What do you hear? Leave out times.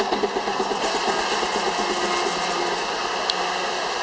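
Steam traction engine driving a belt-fed sawmill under load.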